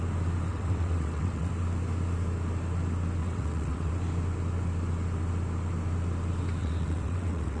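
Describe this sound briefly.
Model 2608 Chinese kerosene stove burning with a steady low hum and a faint hiss.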